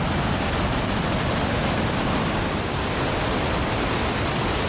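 The Voidomatis river rushing steadily under the bridge: a loud, even roar of fast water.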